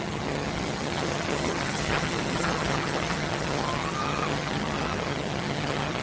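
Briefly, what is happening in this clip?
Sea waves washing against rock with wind, a steady even rush of noise.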